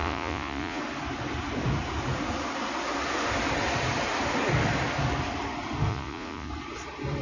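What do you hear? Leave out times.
Road noise from a car being driven: a steady low rumble of engine and tyres, with a rushing hiss of wind that swells and fades several times.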